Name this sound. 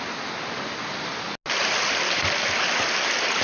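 rushing noise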